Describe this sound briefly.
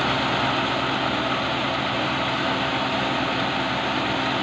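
Massey Ferguson 385 tractor's four-cylinder diesel engine running steadily under load, powering a PTO-driven wheat-straw thresher whose machinery runs with it.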